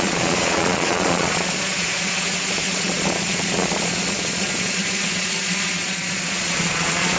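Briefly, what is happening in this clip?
Radio-controlled drone's motors and propellers running steadily in flight, heard from the camera it carries: a dense whirring rush with a constant high whine and a low hum.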